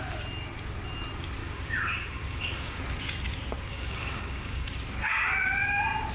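A chicken calls once, a little over a second long, about four and a half seconds in; it is the loudest sound here. Before it come a few faint, short, high chirps of small birds.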